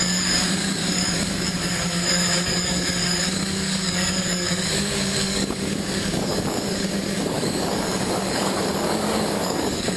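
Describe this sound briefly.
Quadcopter's electric motors and propellers buzzing steadily, heard from the aircraft itself, the pitch stepping slightly up and down with throttle.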